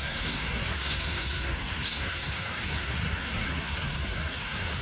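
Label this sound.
freight train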